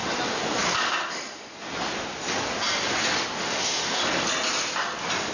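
Irregular metal knocks and clanks as aluminium formwork is fitted, over a steady din of construction-site noise.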